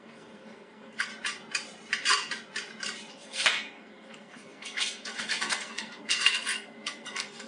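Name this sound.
metal clatter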